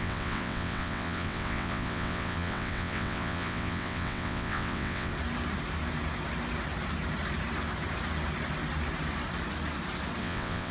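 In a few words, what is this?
rain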